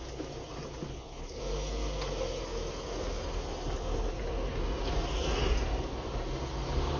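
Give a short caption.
Car driving slowly, with a steady low engine and tyre rumble.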